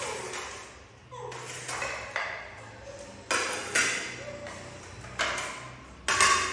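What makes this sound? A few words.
plates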